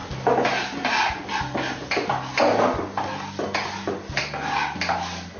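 Kitchen utensils clattering against pots, pans and dishes during cooking: irregular knocks and clinks.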